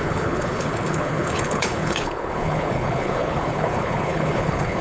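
Metal slotted spatula scraping and clicking against a kadai while spices fry in hot oil with a steady low sizzle; the clicks come thickest in the first two seconds.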